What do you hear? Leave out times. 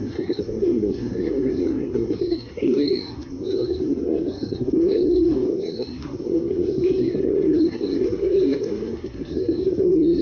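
A flock of fancy pigeons cooing continuously in low, warbling calls, with a couple of brief bursts of wing flapping. Short high chirps repeat through it.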